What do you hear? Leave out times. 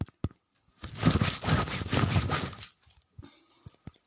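Handling noise close to a phone's microphone.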